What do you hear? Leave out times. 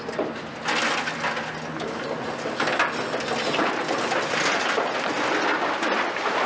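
A CAT 340 long-reach excavator's engine hums steadily.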